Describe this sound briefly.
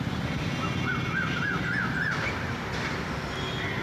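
Birds calling.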